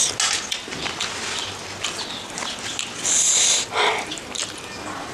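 Fingers squishing and mixing sauce-soaked rice on a banana leaf, with several sharp wet clicks and a brief hiss about three seconds in.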